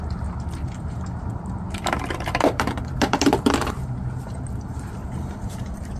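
A quick run of light clicks and taps about one and a half seconds in, lasting about two seconds, over a steady low hum.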